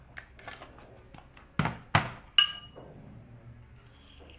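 Metal spoons clinking against each other and a small ceramic dish as thick cream is scraped off: a few sharp clinks, the loudest about two seconds in, one ringing briefly, and a lighter one near the end.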